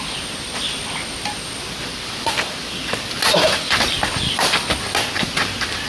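Badminton racket strings hitting a shuttlecock in an outdoor rally: a handful of sharp smacks roughly a second apart, the first about two seconds in, with softer scuffs between.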